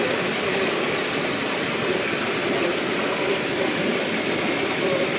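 Steady rushing water of a jungle stream, with an insect's thin, high drone held steady over it.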